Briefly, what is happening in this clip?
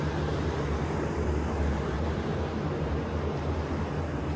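A train running past on the tracks close by.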